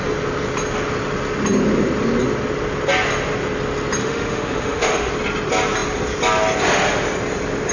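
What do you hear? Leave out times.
Diesel engines idling steadily.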